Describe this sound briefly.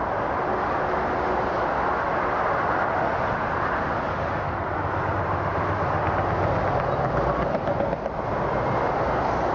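Heavy motorway traffic: lorries and cars passing in a continuous rush of tyre and engine noise, swelling and easing as groups of vehicles go by.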